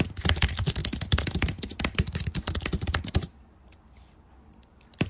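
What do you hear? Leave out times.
Computer keyboard typing in fast runs of keystrokes, broken by pauses.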